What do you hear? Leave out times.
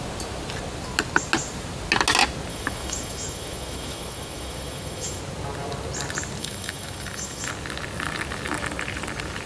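Irregular light clicks and knocks of objects being handled.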